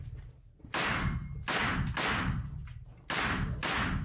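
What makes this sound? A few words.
rifle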